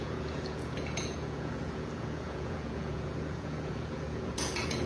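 Metal spoon clinking lightly while spreading a creamy filling on bread: one small clink about a second in and a quick cluster of clinks near the end, over a steady low hum.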